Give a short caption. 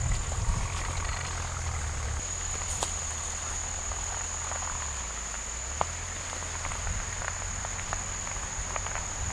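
An insect calling in one steady, unbroken high-pitched note, over a low rumble, with faint scattered light ticks.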